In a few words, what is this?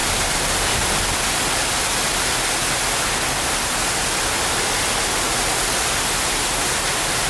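ship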